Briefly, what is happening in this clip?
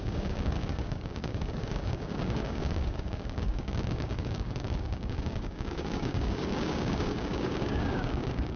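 Finale barrage of a large aerial fireworks display: a dense, continuous volley of shell bursts and crackle with heavy low booms.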